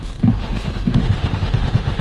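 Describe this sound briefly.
Mountain bike rolling over a gravel trail: tyres crunching and the bike rattling over bumps with many small knocks, under a steady low rumble.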